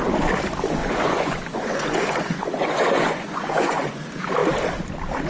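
Water splashing and sloshing around a small rowing boat, in uneven surges about once a second.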